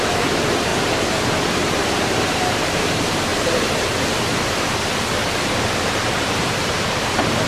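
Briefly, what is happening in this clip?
LeBlond ND engine lathe running, its motor and headstock gearing making a steady whirring hiss.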